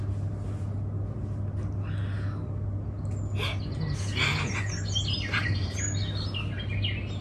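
Recorded birdsong, many short high chirps and trills from the soundtrack of a projection-mapped dinner show, starting about three and a half seconds in over a steady low hum.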